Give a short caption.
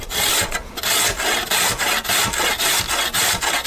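A carrot being grated on a stainless steel box grater.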